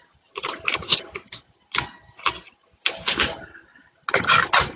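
Football trading cards being flipped through and laid down on a table: short, sharp clicks and flicks of card stock in small clusters about once a second.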